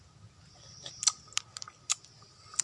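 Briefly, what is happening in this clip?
A stingless bee nest being broken apart by hand: irregular crackles, snaps and tearing clicks as the brittle resin-and-wax honey pots are pulled open, with a few sharper snaps among softer ones.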